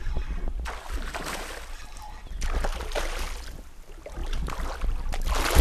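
Water splashing and sloshing as a hooked fish thrashes at the surface beside a kayak, in a few rushing bursts, the loudest near the end. Wind buffets the microphone underneath.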